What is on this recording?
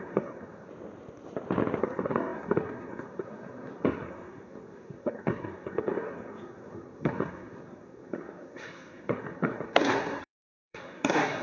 Soundscapes > Urban
Fireworks going off. Recorded with my phone.
rocket, explosion, firework, pop, bang, fireworks